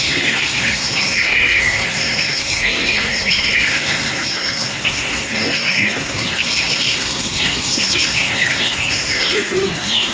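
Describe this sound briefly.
Woodland ambience: many small birds giving short, downward-sliding chirps over a steady, high-pitched insect drone.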